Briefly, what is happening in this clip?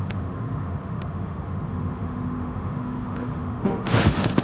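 Automatic car wash machinery running with a steady low rumble.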